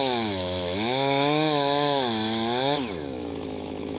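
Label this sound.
chainsaw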